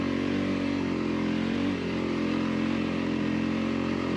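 Voge motorcycle engine pulling steadily under load as the bike climbs a very steep dirt track, its pitch holding fairly even.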